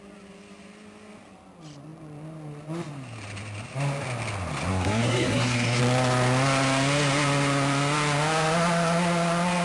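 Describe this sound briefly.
Rally cars running flat out along a gravel stage, their engines revving hard with sudden breaks in the note at gear changes and lifts.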